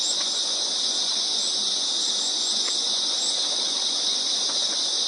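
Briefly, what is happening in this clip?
A steady, dense, high-pitched insect chorus.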